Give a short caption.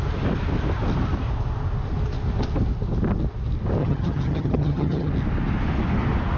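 Wind buffeting the microphone on a moving bicycle, a steady low rumble, with road traffic swelling past a few times and a few light clicks.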